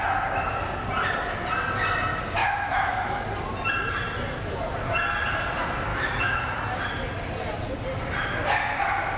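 Dogs yipping and whining in a show hall, with short high calls repeating every half second to a second, over a murmur of voices.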